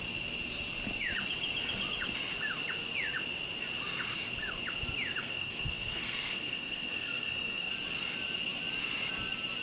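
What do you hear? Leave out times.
Tropical outdoor ambience: a steady, high-pitched insect drone runs throughout.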